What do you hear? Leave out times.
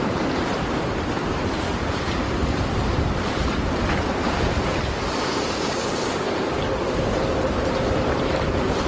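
Wind buffeting the microphone over a choppy sea, with a ro-ro passenger ferry's engines and propeller wash as it manoeuvres astern toward the quay. A faint steady hum runs under the wind noise.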